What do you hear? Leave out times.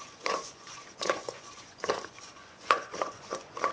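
Sliced zucchini tossed in a stainless steel mixing bowl.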